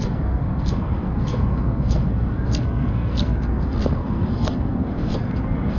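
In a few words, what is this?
fly line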